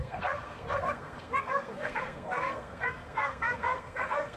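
Belgian Malinois whining and yipping in quick short calls, about three a second, each rising and falling in pitch: an excited, high-drive dog eager for the ball.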